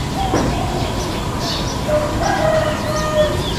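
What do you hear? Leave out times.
Bulbul calling: groups of short, high chirping notes come in several bursts.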